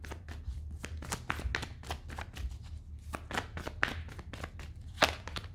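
A deck of tarot cards being shuffled by hand: a quick, irregular patter of soft card slaps and flicks, with one sharper snap a little after five seconds in.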